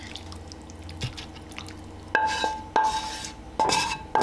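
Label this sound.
dishes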